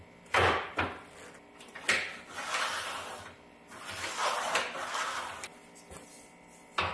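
Galvanized sheet metal and a steel rule being handled on a workbench: a sharp knock, two longer scraping, rustling stretches as the metal and rule are moved, and another sharp knock near the end.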